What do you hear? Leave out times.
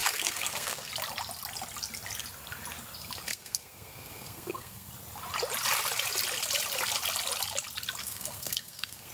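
Hands splashing and sloshing in shallow swamp water, with small drips and trickles.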